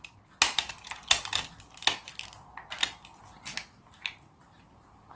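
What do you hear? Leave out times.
Irregular plastic clicks and creaks from a toy truck's snap-on plastic body being worked against its clips on the chassis, the body refusing to unclip.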